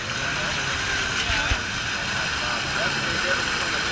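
Snorkeled ATV engine running steadily while bogged in deep mud, with a murmur of spectator voices behind it. A brief thump about one and a half seconds in.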